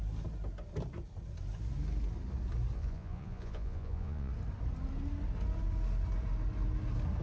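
Daihatsu Hijet kei truck's small three-cylinder engine and tyres rumbling as it drives over a rough gravel and sand track, with a few sharp knocks from the body. The engine note rises a little in the second half, and the rumble drops off abruptly near the end.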